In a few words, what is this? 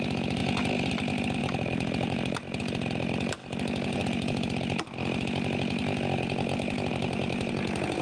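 chainsaw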